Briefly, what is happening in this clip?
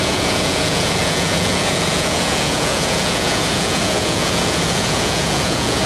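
Diesel locomotive's engine running steadily and loudly as it draws a train of empty passenger coaches along the platform, a continuous low rumble with the noise of the train rolling by.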